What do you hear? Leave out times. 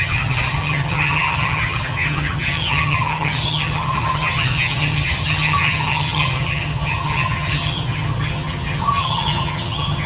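Outdoor natural ambience.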